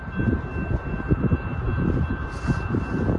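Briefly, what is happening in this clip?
Wind buffeting the microphone in uneven gusts, with the horn of a distant approaching Norfolk Southern freight train sounding faintly and steadily behind it.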